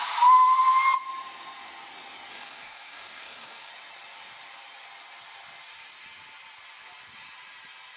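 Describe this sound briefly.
Narrow-gauge steam locomotive hissing steam while standing.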